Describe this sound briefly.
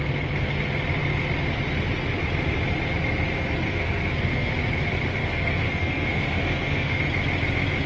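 Truck-mounted boom crane's engine running steadily while it lifts a cut section of maple on the hook.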